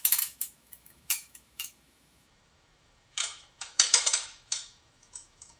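Kershaw Lucha butterfly knife (balisong) being flipped and twirled: a quick run of sharp clicks and clacks as the handles swing round and strike, a pause, then another run of clacks from about three seconds in.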